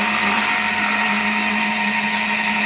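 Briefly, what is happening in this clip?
Steady machine drone of a concrete slab pour: the poker vibrator's motor and the concrete pump running together, a constant hum with a higher whine over it.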